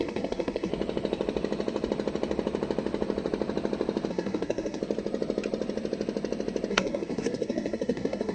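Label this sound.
engine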